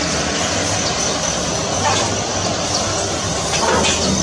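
Airbus A321-200 airliner's twin jet engines running at low taxi thrust as it rolls along the runway: a steady, even rumble and hiss.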